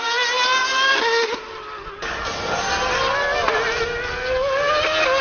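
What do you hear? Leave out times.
A Formula One car's V8 and a Yamaha R1M superbike's engine revving high as they accelerate and race.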